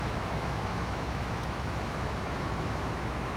公舘村, Lüdao Township - On the coast
On the coast, Sound of the waves
Zoom H2n MS+XY
Taitung County, Taiwan, 31 October, 07:49